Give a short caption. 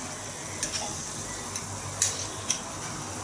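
Hot oil sizzling steadily in a small stainless steel saucepan as spoonfuls of batter drop in to deep-fry, with a dozen or so light clicks of a metal spoon against the pan.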